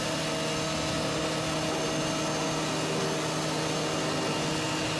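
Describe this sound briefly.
A 1989 Fadal VMC 6030 vertical machining center running, a steady mechanical whir with a constant hum and whine.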